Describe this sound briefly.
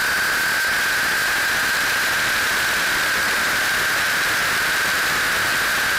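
T-Rex 600 radio-controlled helicopter in flight, heard from a camera on its landing skid: a loud, steady rushing noise from the rotors and airflow with a high whine that wavers slightly in pitch.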